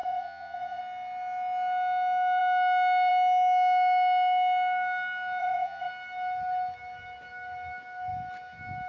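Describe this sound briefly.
Federal Signal 2001-SRN rotating outdoor warning siren sounding a steady single tone for a severe thunderstorm warning.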